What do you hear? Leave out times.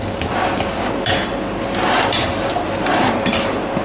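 A utensil stirring a mayonnaise-dressed crab stick and rice salad in a glass bowl: repeated soft scrapes, with a few sharp clicks of the utensil against the glass.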